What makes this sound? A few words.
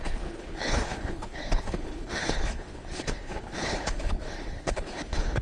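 breathing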